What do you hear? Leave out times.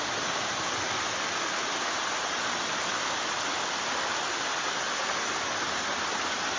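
Steady rush of falling water from a rain-swollen waterfall cascading down a rock face into a rocky creek.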